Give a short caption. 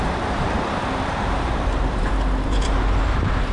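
Street traffic noise around a moving bicycle.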